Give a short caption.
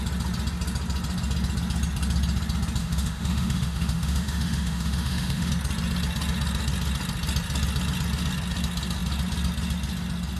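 An engine idling steadily, a continuous low rumble that stays even throughout.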